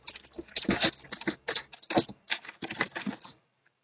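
Computer keyboard typing: a quick, irregular run of faint keystrokes that stops about three and a half seconds in.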